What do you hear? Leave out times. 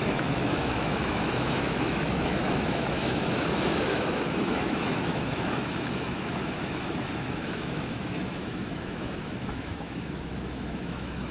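Fast passenger ferry under way at speed: rushing, splashing water from its hull and wake over a steady engine drone.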